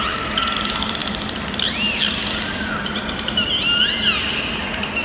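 Bottlenose dolphins whistling through their blowholes in a series of high whistles. Some are held at one pitch early on, and others rise and fall in arches about one and a half and three and a half seconds in.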